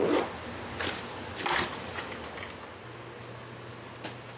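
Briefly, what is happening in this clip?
Camera bag zipper pulled in two quick rasping strokes.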